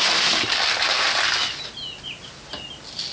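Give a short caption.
Backyard chickens moving about: several bursts of wing-flapping and rustling, with short high peeps from young chicks scattered throughout.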